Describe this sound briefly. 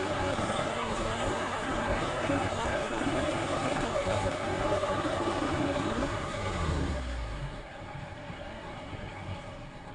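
John Deere 1025R compact tractor's three-cylinder diesel running steadily under load, driving a PTO-powered Nova Tractor BCRL135 offset flail mower through tall grass.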